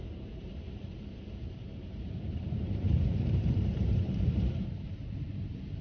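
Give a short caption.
Automatic car wash spraying water and foam onto the windshield, heard from inside the car.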